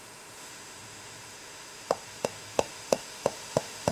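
A tent stake being tapped into the ground: sharp knocks, about three a second, starting about two seconds in. A faint steady insect trill runs underneath.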